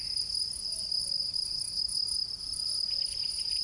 Valonsadero, Soria, Spain - Grilos em Valonsadero - Crickets chirping in Valonsadero
Crickets chirping during the day time in the Valonsadero Natural park, Soria, Spain. Recorded in the Spring of 2012, as part of the Douro Soundscape Project.
16 April 2012